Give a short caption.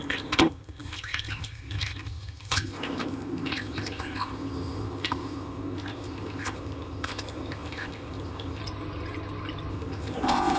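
Water dripping and trickling into a Grundfos condensate pump's reservoir as it is test-filled.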